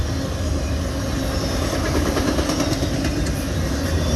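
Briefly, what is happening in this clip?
Loaded autorack freight cars rolling past: a steady rumble of steel wheels on rail, with a few faint clicks.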